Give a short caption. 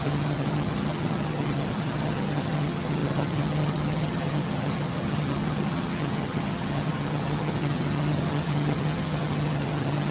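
Steady hiss with a low, even electrical hum and no speech: the background noise of an old 1970s tape recording.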